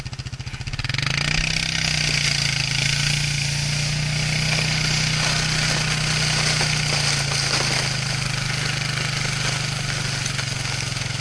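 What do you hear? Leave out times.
ATV engine running while towing a loaded sled through snow.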